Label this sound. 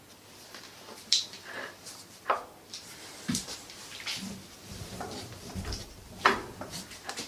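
metal lathe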